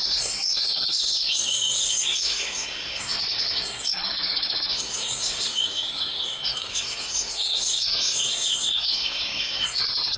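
A chorus of songbirds chirping and trilling, with several high-pitched songs overlapping over a faint steady hiss of outdoor air.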